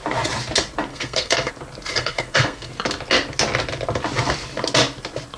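Hard plastic Potato Head toy parts clicking, tapping and rubbing as a piece is forced into a tight hole in the hollow plastic body, with irregular sharp clicks a second or so apart.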